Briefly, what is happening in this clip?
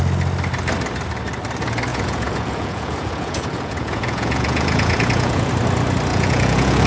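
Fordson Super Dexta tractor's three-cylinder diesel engine running under load as it drives a side-mounted JF MS5 combine harvester through wheat.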